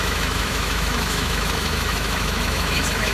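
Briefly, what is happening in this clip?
Steady outdoor background rumble, even in level, with a fast flutter low in the bass.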